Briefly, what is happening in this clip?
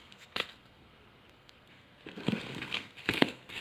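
Plastic bag and paper wrappers rustling and crinkling in irregular bursts as a hand rummages through a parcel of slate pencils and chalk, with a few light clicks.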